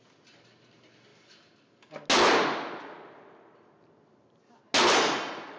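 Two rifle shots about two and a half seconds apart, each a very loud crack followed by a long echoing decay off the walls of an indoor range.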